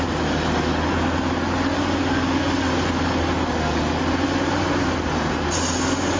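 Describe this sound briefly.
Caterpillar 6015B hydraulic mining excavator's C27 diesel engine running steadily under load as the machine digs and swings: a loud, even low drone with a steady hum.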